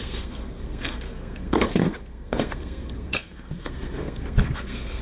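Cardboard model-kit box and its inner tray being handled: a few scattered light knocks and rustles of card against the cellophane-wrapped plastic sprues.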